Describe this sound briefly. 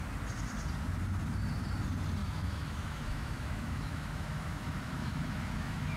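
Woodland ambience: a few faint, short bird chirps over a steady low rumble.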